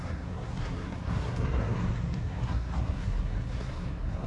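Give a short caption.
Motorboat engine running with a steady low drone, with scattered light knocks.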